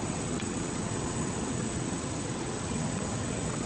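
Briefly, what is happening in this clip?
Insects droning in the forest.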